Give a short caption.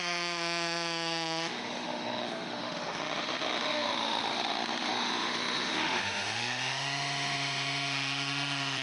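Chainsaw cutting into the base of a standing hardwood tree to fell it, running at high revs. Several times the revs drop away and climb back up.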